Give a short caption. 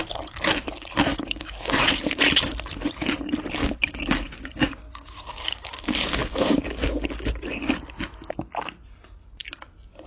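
Close-miked chewing and crunching of crispy grilled beef large intestines (daechang), one bite after another.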